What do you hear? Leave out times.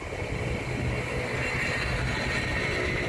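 Wind gusting over the microphone, a rough low rumble that rises and falls.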